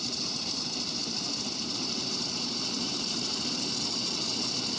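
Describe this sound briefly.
Engine of a walk-behind, power-tiller-operated paddy reaper running steadily under load as it cuts standing rice.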